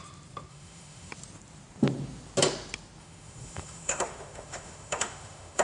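Irregular light clicks and taps of an aluminium AN wrench and -AN hose fittings being handled as rubber fuel hoses are worked onto a fuel pressure regulator. The two loudest knocks come about two and two and a half seconds in.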